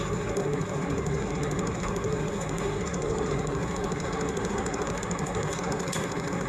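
Steady electrical hum of fans and a power supply running as a bench-tested MSI H81M-P33 motherboard is powered on. The CPU fan spins steadily, but the board gives no picture. A single sharp click comes about six seconds in.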